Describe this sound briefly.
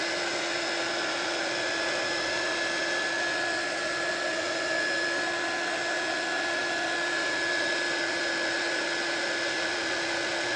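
Small 300 W mini hot air gun running steadily, its fan blowing with a steady high tone over the rush of air.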